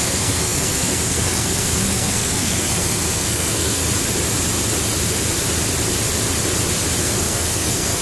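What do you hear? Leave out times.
Chana roaster machine running: a steady, loud rushing noise from its fired drum and furnace, with roasted chana spilling out of the turning drum.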